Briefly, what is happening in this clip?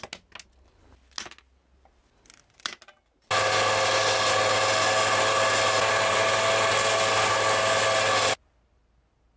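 Cordless drill running in a series of short bursts, each spinning up with a rising whine, as a twist bit bores through a wooden handle scale using the holes in a machete's tang as a guide.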